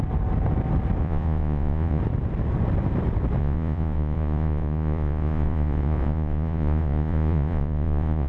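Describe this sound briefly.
Loud wind rushing over the microphone as the 2000 Toyota MR2 Spyder's stock 1ZZ 1.8-litre four-cylinder drives at track speed. The engine is heard underneath.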